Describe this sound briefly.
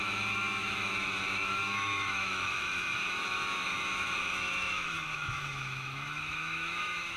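Snowmobile engine running at a steady speed.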